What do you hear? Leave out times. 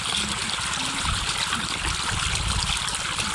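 Water rushing and splashing from a petrol water pump's discharge hose into flooded, muddy furrows.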